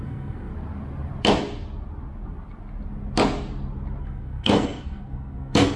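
Four sharp metallic clacks, each with a brief ring, spaced a second or two apart: steel screwdrivers levering the carrier bearing off a Can-Am SmartLok front differential carrier.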